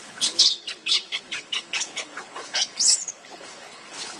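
Baby macaque giving a rapid string of short, high-pitched squeaks, ending about three seconds in with one squeal that swoops up and back down.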